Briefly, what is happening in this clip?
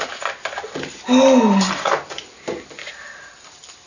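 Soft handling sounds of a smartphone box and its packaging being opened: a few light taps and rustles.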